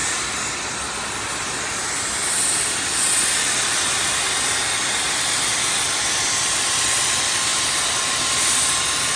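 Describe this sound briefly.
DYC DipSprayer, an HVLP spray gun fed by a hose, spraying dip coating onto a car: a steady hiss of rushing air and atomised spray.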